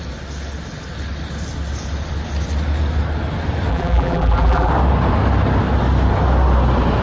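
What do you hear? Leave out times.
Road traffic passing close by.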